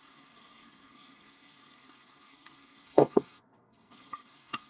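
Seafood stir-frying in a pan for fried rice, sizzling steadily. About three seconds in, two brief loud sounds stand out, followed by a couple of small clicks near the end.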